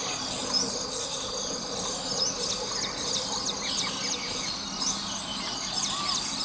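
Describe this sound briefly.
Open-field ambience: many small birds chirping and calling at once without pause, over a faint steady background hum.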